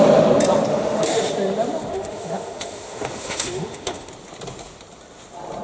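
Sharp clanks and knocks of folding e-bikes' metal frames being lifted and stowed in the back of a van, about five in all, the loudest just after the start, with indistinct voices murmuring. The sounds echo in an underground car park, and it grows quiet toward the end.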